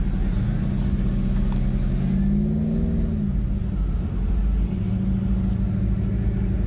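Car engine running with a deep rumble, revving up about two seconds in and dropping back about a second later before running on steadily.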